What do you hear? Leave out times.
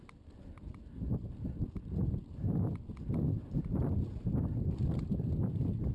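Mountain bike jolting over a rough dirt trail, heard through a bike-mounted camera: a low rumble of irregular thuds and rattles with wind buffeting the microphone.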